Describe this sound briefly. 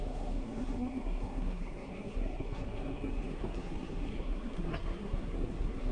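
Seoul subway Line 3 train pulling away from a station, heard from inside the car. The electric traction motors give a whine that rises steadily in pitch as the train gathers speed, over a constant running rumble.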